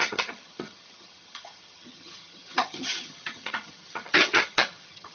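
Dishes clinking and clattering as they are handled, in a string of irregular knocks. The loudest come just after the start and again about four seconds in.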